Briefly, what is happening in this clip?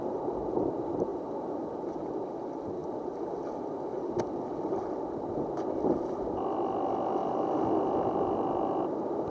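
Water sloshing and lapping around a camera held at the sea surface, a steady rushing noise.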